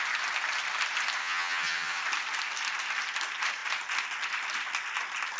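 Large audience applauding steadily, dense hand-clapping at the close of a lecture.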